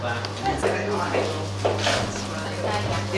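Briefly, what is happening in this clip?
Several people chatting in a room, with light clinks and clatter of trays and utensils, over a steady low hum.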